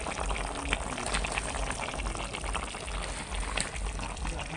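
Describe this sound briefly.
Fish and cauliflower curry simmering in a pan, with a steady crackle of small popping bubbles over a low rumble.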